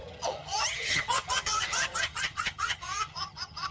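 High-pitched laughter in a rapid run of short, evenly repeated ha-ha bursts, starting about half a second in.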